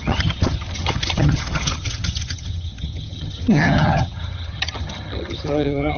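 Irregular knocks and rustles from handling a rod, spinning reel and a freshly hooked fish as it is brought in by hand. About halfway through, a man gives one loud exclamation that slides down in pitch.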